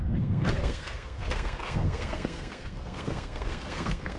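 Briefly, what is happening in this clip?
Mountain bike ridden over a rocky trail: irregular knocks and clatter as the tyres drop over rock and crunch through dry leaves, with the bike rattling and a steady wind rumble on the microphone.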